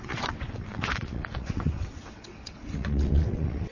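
Footsteps of a person walking while filming, heard as a series of short, irregular steps. A low rumble builds near the end and stops suddenly.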